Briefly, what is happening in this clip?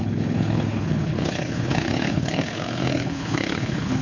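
ATV engines running in thick mud, revving up and down as one quad tows a stuck quad out with a strap.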